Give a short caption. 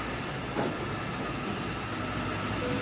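Steady running of carrot-handling machinery: conveyor belts and their motors humming, with three short knocks.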